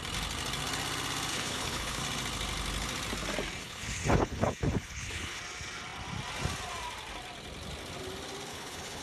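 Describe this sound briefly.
Volkswagen Vanagon Syncro's 2.1-litre Waterboxer flat-four idling after repair of its rusted, cracked exhaust header; still a noisy engine.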